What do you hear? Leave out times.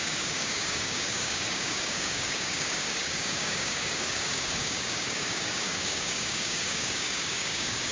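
Waterfall.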